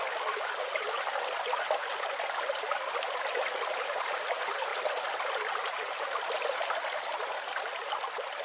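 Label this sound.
river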